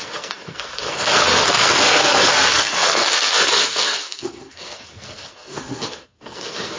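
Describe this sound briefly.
Cardboard box being opened: a few light knocks and rustles as the lid is lifted.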